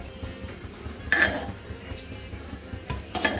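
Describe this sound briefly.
Metal spoon knocking and scraping against a non-stick paniyaram pan as cooked paniyarams are scooped out of their wells onto a plate. There are about six separate clinks.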